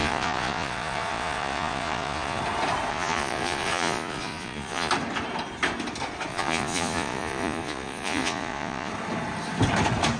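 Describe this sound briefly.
Automated side-loader garbage truck at work. Its hydraulic arm tips a cart.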